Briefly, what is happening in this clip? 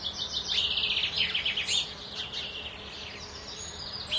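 Small songbirds chirping and chattering: short high chirps and several runs of rapid, high chattering notes, overlapping at times, over a faint steady hum.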